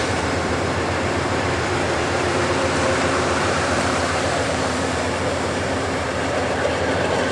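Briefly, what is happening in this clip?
VIA Rail passenger train running alongside, a steady rumble with a constant hum.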